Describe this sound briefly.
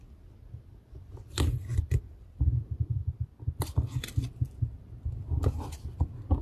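Paper being folded and creased by hand, with scattered crinkles and clicks.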